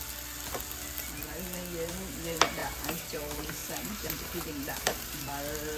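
Food stir-frying in a hot pan: a steady sizzle as it is stirred, with two sharp clicks of the utensil against the pan, about two and a half and five seconds in.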